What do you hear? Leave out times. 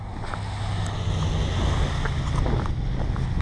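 Outdoor street ambience on a wet, slushy street.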